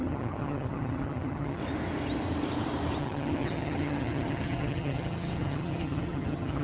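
Street traffic, with a car's engine growing louder from about halfway through over a steady low hum.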